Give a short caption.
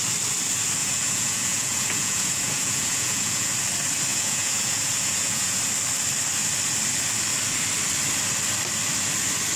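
Shredded cabbage and carrots, and scrambled egg, sizzling in a nonstick frying pan as they are stir-fried with a spatula, a steady hiss with a few light taps of the spatula.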